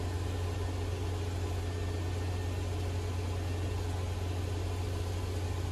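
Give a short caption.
Kubota ER470 combine harvester's diesel engine and threshing machinery running steadily while harvesting rice, heard from inside the cab: a loud, even, low drone.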